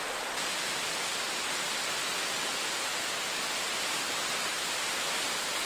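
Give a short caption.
Murhut Falls, a two-tiered waterfall, with its water falling in a steady, unbroken rush.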